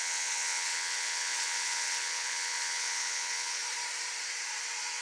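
Shop vacuum running steadily, its motor giving a constant high whine.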